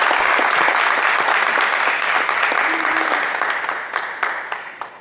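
Audience applauding, thinning out over the last two seconds to a few scattered claps and then stopping.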